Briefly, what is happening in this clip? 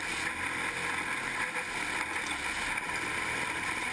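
Onboard sound of a dirt-track Pro Stock race car at speed: its engine runs hard and loud, the note rising and falling several times as the car accelerates and lifts through the laps, mixed with wind noise on the car-mounted camera.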